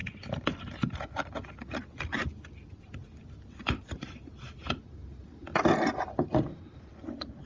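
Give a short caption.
Plastic housing parts of a small rechargeable LED light being handled and worked apart by hand: scattered sharp clicks and light scraping.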